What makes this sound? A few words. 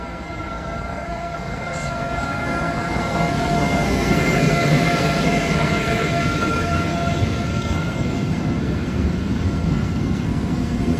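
freight train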